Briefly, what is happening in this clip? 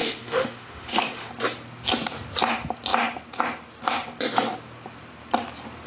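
Kitchen knife slicing green bell peppers on a wooden cutting board.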